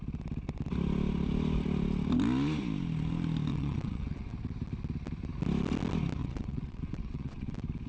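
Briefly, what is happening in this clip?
Dirt bike engine running hard while ridden, the pitch climbing and falling several times as the rider works the throttle, heard from the rider's helmet camera with a steady rush of wind and road noise underneath.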